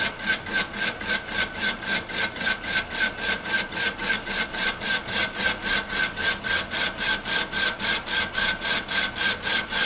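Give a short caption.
Lathe turning the outside of a cast iron handwheel rim with a carbide insert: a rasping cut that pulses evenly as the tool bites through the hard casting crust of the out-of-true rim.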